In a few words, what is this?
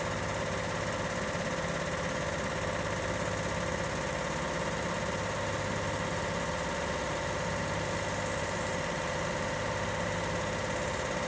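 air compressor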